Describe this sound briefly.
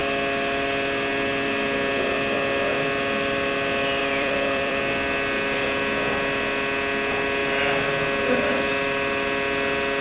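Steady electric hum with several held tones from a hydraulic compression testing machine running as it loads a concrete column before failure.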